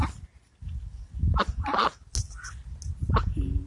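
Ducks calling with a few short, separate quacks spread across a few seconds.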